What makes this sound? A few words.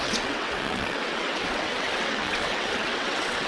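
river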